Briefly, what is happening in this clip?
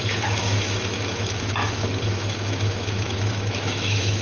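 Onion-tomato masala sizzling in a pot as water is stirred into it with a metal ladle. The ladle clicks against the pot a few times, over a steady low hum.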